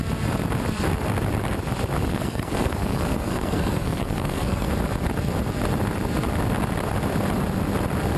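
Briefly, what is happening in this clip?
Radio-controlled racing car's motor running and revving, its pitch rising and falling repeatedly as it drives the track, with wind noise on the onboard microphone.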